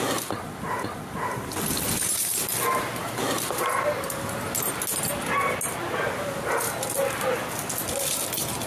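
Dry crackling and snapping as a brittle, porous lump is crumbled by hand, small fragments breaking off and falling. Short high whines come and go over it.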